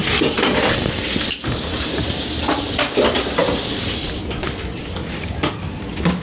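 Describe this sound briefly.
Kitchen plating sounds.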